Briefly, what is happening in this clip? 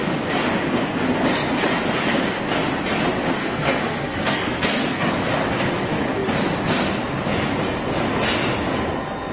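London Underground Circle Line train running, its wheels clicking and clattering over the rails in an irregular stream.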